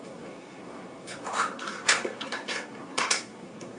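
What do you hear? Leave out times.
A glass jar with a screw lid and other small kitchen things handled on a table.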